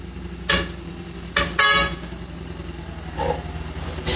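Vehicle horn sounding in short toots: two quick ones, then a longer, loudest one about one and a half seconds in, and a last one near the end, over a low steady engine hum.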